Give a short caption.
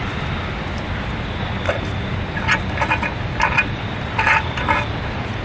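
Hand tools and small steel parts clinking and clicking at irregular intervals as a cap and grease fitting are worked loose on a compact track loader's track idler.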